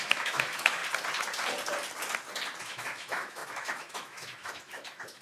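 Audience applauding, the clapping dying away near the end.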